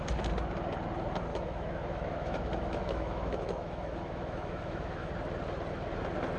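Miniature train rolling along 7¼ inch gauge track: a steady rumble of steel wheels on the rails with irregular sharp clicks as they pass over rail joints.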